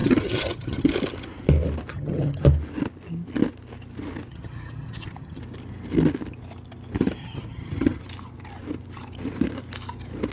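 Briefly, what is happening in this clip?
Close-miked biting and chewing of soft, powdery refrozen ice, with irregular soft crunches throughout.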